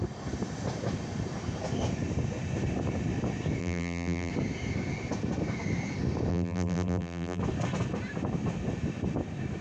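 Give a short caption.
LHB passenger coach running at speed, heard at an open window: a steady rumble and rush of wheels on rail and wind, with rapid clatter over the track.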